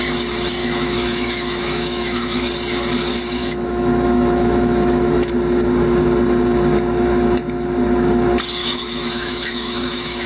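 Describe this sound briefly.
Wood lathe running a sanding disc with a steady motor hum, while a segmented wooden glue-up is held against the disc and sanded flat.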